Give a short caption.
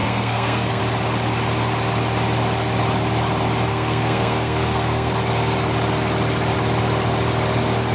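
Wood crusher machine running steadily.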